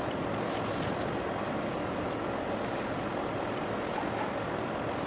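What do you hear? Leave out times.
Steady noise of a harbour boat under way: its engine running and water rushing and splashing past the hull, with some wind on the microphone.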